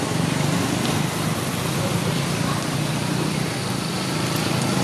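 Steady background hum and hiss, like road traffic, with no distinct events standing out.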